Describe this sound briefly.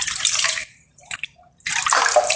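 A hand swishing and scooping soapy water in a basin, about seven splashing strokes with short pauses between them.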